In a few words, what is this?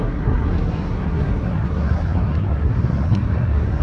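boat motor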